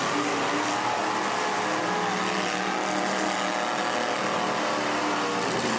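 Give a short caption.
Several demolition-derby trucks' engines running and revving at once, their pitches rising and falling over one another.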